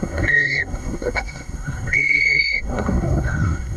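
High-pitched children's voices: a short rising squeal about half a second in and fainter calls later, over low rumble. A steady high beep lasts just under a second, about two seconds in.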